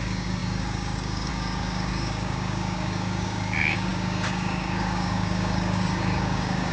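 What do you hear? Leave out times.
An engine running steadily with a low hum, growing gradually louder, with two short high chirps over it.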